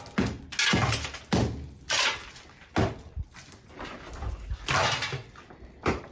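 A hammer chipping old plaster off a brick wall, with about ten irregular blows and pieces of plaster breaking away. The plaster is crumbling right down to the brick.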